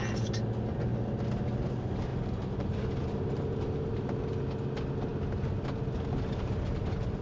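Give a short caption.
Engine and road noise heard from inside a vehicle's cab as it drives slowly along a narrow lane, steady throughout with a few brief knocks and rattles.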